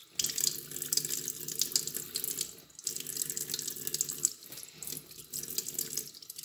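Kitchen tap running a thin stream of water over a spinning fishing reel held in wet hands above a stainless-steel sink, splashing steadily, to rinse salt off the reel. The splashing briefly drops away a few times as the hands and reel move through the stream.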